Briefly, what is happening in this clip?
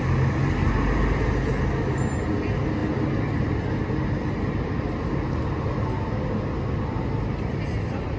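Street ambience of road traffic.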